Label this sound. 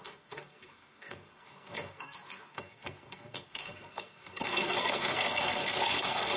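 sewing machine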